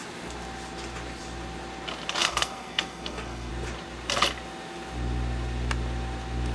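Microwave oven running with a low electrical hum and a steady tone, the hum growing louder near the end. A few sharp crackling snaps come from the wooden pencil heating inside.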